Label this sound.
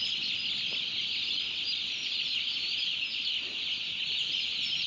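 chicks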